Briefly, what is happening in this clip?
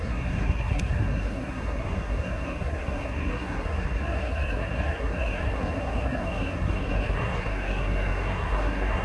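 Citilink Airbus A320's jet engines running with a steady low rumble.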